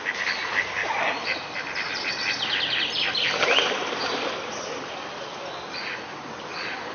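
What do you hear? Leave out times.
Songbirds singing in the surrounding trees.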